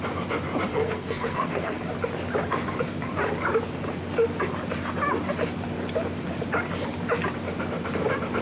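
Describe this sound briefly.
Newborn English golden retriever puppies suckling from their mother: a continuous, irregular stream of small squeaks, grunts and sucking clicks.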